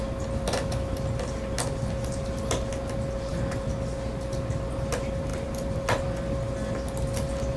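Small screwdriver working tiny screws into a laptop case: about six light, irregular clicks and ticks of the driver tip and screws, over a faint steady hum.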